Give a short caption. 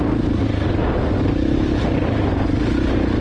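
KTM 690 Enduro R's single-cylinder four-stroke engine running steadily under way on a dirt track.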